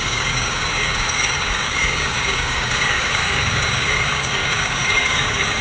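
Battery-powered toy train running on plastic track: a steady electric-motor whir with the rattle of its wheels and cars.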